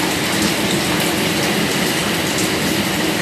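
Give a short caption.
Steady rain falling, an even hiss of water without breaks.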